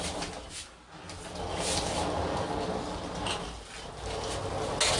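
Scuffing and rubbing handling noise around a worktable, with a single sharp knock about four and a half seconds in; by the end a sanding block is rubbing over paper glued to the tabletop.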